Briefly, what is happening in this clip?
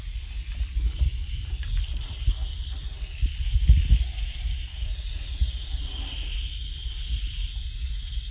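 Steady hiss of a fine water spray from a hose nozzle showering over potted succulents. A few dull thumps come and go, scattered through it.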